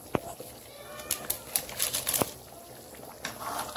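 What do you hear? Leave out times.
Thick paneer curry bubbling in a steel kadhai while a steel ladle stirs it, with scattered clinks and scrapes of the ladle against the pan over a steady low hum.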